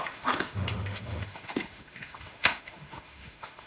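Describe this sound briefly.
Animals eating noisily from a shared bowl: irregular chewing and smacking clicks.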